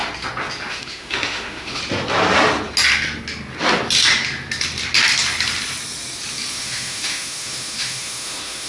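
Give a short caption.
Aerosol spray paint can spraying in several short hissing bursts.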